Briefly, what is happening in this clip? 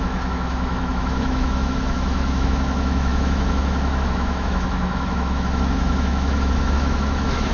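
Leyland Titan PD3 double-decker bus's Leyland O.600 six-cylinder diesel engine running steadily as the bus is driven, heard from inside the lower deck.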